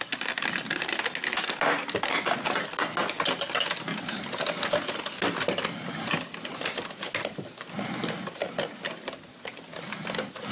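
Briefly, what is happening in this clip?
Plastic parts of a large transforming robot-car toy being folded and pushed into place by hand: irregular clicks and snaps, with the softer rub and rustle of handling between them.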